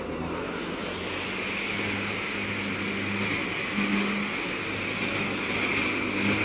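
Rushing brown floodwater over a cattle truck's diesel engine running steadily as the loaded truck wades through the river current.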